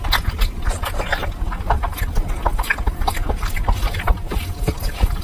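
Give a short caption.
Close-miked eating sounds of curry and fried rice eaten by hand: wet chewing and lip smacks, with squelches as fingers mix the rice into the curry. They come as a run of irregular quick clicks and smacks over a steady low rumble.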